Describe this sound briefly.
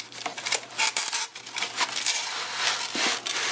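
Foam packing sheet and cardboard box rustling and crinkling as the packing is pulled out of the box by hand: a dense, uneven run of small crackles and scrapes.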